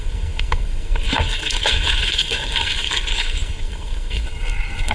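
Water splashing and trickling at the side of a kayak as a hand reaches into it. The splashing is strongest from about one to three and a half seconds in, with a few small sharp knocks scattered through.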